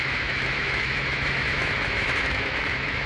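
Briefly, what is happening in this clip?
Onboard sound of an open-wheel single-seater race car lapping a circuit. The engine note rises and falls with the revs under loud, steady wind noise on the car-mounted microphone.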